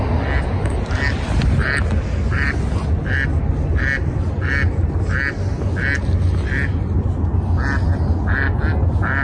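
A duck quacking over and over in a steady run of short calls, about three every two seconds, with a brief break about two-thirds of the way through.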